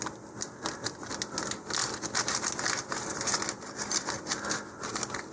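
A small clear plastic bag crinkling in the hands, with a steady run of irregular crackles, as it is worked open to get a coil of Kevlar shock cord out.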